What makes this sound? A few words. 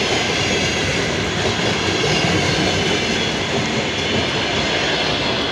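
passenger train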